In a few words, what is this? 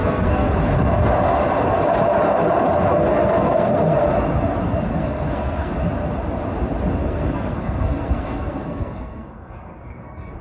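funicular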